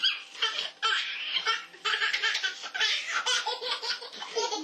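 A baby laughing hard, belly laughs in quick repeated bursts.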